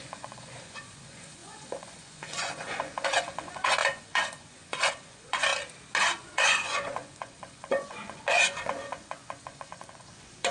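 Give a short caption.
Metal spoon scraping fried onions around an oiled frying pan and clinking against it, in short irregular bursts, over a faint sizzle of hot oil.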